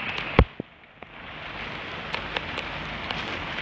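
Steady rain falling on a patio, pots and leaves, with scattered sharper drop taps. A single sharp knock comes about half a second in, after which the sound briefly cuts out and the rain fades back in.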